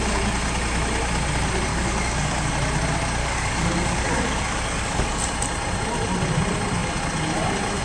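Heavy diesel dump trucks idling, a steady low rumble.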